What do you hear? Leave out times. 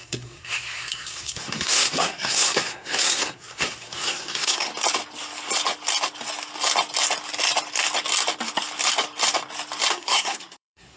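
Hands squeezing, folding and stretching slime.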